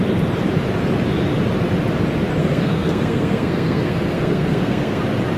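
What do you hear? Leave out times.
Steady low rumbling background noise that holds level throughout, with a few faint, high bird chirps scattered over it.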